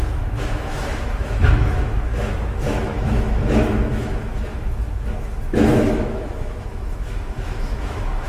morning snow scraping in the courtyard, riga, latvia
a worker scrapes snow from growing piles into the drains in an echoey central riga courtyard
Latvija, European Union